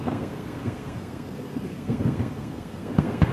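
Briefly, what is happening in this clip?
Aerial fireworks shells bursting.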